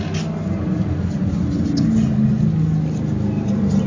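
A Ford Mustang's engine running, heard as a steady low drone that swells slightly about two seconds in. Soft rubbing of a cloth on the phonograph reproducer's mica sits faintly over it.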